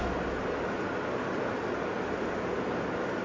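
Pause in a man's speech: a steady background hiss with a low rumble underneath, the voice trailing off at the very start.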